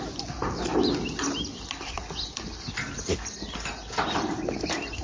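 Goats bleating several times, mixed with a few sharp clicks and knocks.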